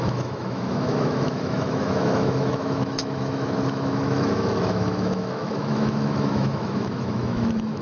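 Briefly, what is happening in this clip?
Fourth-generation Chevrolet Camaro Z28's 5.7-litre V8 heard from inside the cabin at track pace, its note repeatedly rising as it accelerates through the gears and dropping back as it lifts off and shifts.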